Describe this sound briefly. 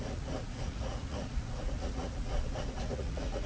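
Pencil scratching on drawing paper in short, irregular sketching strokes, over a steady low hum.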